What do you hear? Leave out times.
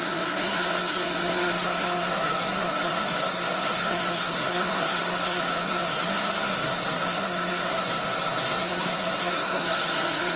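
A 60 hp Baldor electric motor driving a Travaini liquid ring vacuum pump on a dual phase extraction unit, running steadily at about 16 inches of mercury vacuum. The sound is a loud, constant drone: a steady hum with a few fixed tones over a rushing noise.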